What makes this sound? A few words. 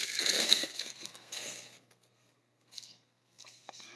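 plastic bag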